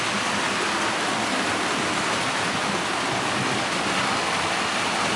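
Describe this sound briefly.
Hornby model trains running on the layout: a steady whir and rumble of model locomotive motors and wagon wheels on the track as a 9F hauls a long rake of mineral hoppers by.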